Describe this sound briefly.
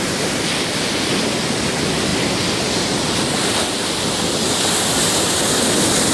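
Ocean surf breaking and washing up the shore in a continuous rush.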